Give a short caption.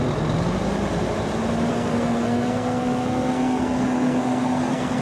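Volvo semi tractor's diesel engine pulling the loaded boat trailer past at low speed.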